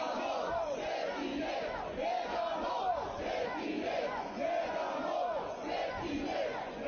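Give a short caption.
Large crowd of protesters yelling and shouting at once, many voices overlapping in a steady, loud din.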